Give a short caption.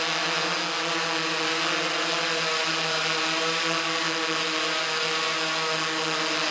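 Quadcopter drone's motors and propellers whirring steadily, a constant multi-toned hum over a hiss, heard through the drone's own onboard camera.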